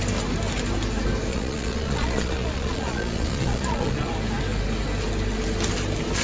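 Grocery store ambience: the steady hum of refrigerated display cases with faint voices in the background. A single sharp knock comes near the end, and then the sound cuts off suddenly.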